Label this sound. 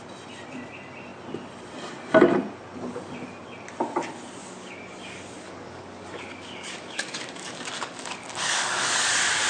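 sanding sponge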